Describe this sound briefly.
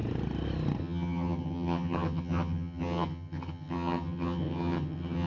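Honda CRF230 trail bike's single-cylinder four-stroke engine running under load on a rough dirt trail, its revs rising and falling as the throttle is worked.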